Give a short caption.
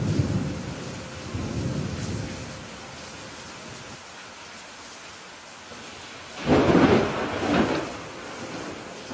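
Steady heavy rain with thunder.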